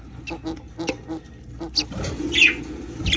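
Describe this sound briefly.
Budgerigars in a wooden nest box: short chirps and squeaks scattered throughout, with clicks and rustling of the wood-shavings bedding as the hen shifts on the nest, and a couple of low bumps.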